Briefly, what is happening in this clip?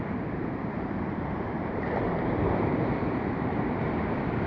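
Ocean surf breaking and washing up a sandy beach.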